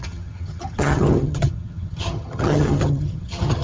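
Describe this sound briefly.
Hand shovels digging into sand and throwing it into tractor trolleys: several short scraping strokes.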